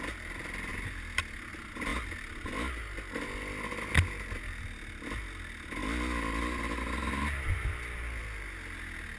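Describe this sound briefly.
Off-road dirt bike engine running along a wooded trail, its pitch rising and falling as the throttle opens and closes, heard from the rider's helmet. Several short sharp knocks come through now and then.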